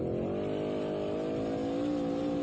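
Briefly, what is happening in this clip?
Engines of a 1971 GMC pickup and a Ford Mustang in a street drag race, run hard.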